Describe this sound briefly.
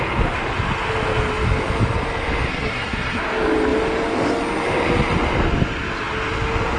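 Zero 10X electric scooter's hub motors whining at a steady pitch that wavers slightly with speed, under heavy wind buffeting on the body-mounted microphone while riding.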